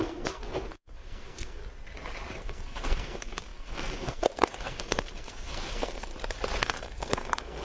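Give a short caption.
Crisp crunching and crackling of a block of refrozen shaved ice being bitten and chewed.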